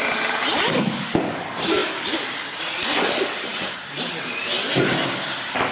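Radio-controlled monster truck's motor whining, rising and falling in pitch as the truck speeds up and slows, with a sharp knock about a second in.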